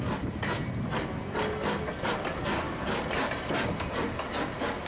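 Replica of Stephenson's Rocket steam locomotive working past at low speed: its exhaust chuffs in an even, quick beat over a steady hiss of steam.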